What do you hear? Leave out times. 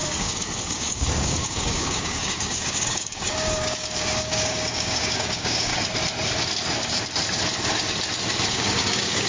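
New Holland 6010 tractor's diesel engine running steadily under load, driving a stone picker, with a constant clatter of soil and stones falling onto the machine's slatted metal screen.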